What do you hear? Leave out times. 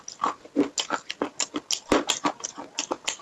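Biting and chewing of broken pieces of a terracotta gullak (fired-clay money pot).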